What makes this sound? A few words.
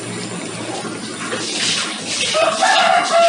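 chicken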